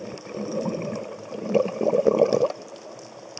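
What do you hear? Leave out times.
A scuba diver breathing through a regulator, heard underwater.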